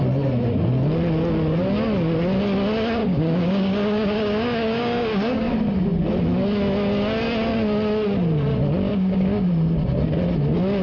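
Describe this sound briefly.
Off-road race truck engines revving hard, the pitch climbing and dropping again and again with throttle and gear changes.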